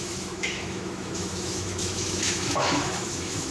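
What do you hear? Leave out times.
Dishes, pots and cutlery being washed in a kitchen sink: irregular clinks and clatters over running tap water.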